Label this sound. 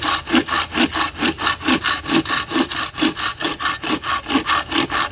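hand saw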